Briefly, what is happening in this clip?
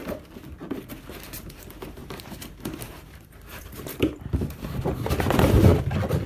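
Cardboard box being opened and unpacked by hand: tape and flaps tearing and scraping, card rustling and sliding, with scattered taps and knocks.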